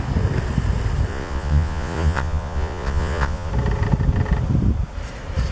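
Wind buffeting the camera microphone outdoors, an uneven low rumble, with a few faint clicks around the middle.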